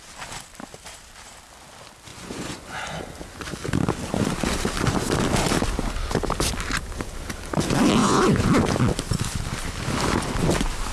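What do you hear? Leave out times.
Fabric of a Bereg Kub 2.20 cube tent rustling and flapping as it is collapsed and folded by hand, with footsteps on snow.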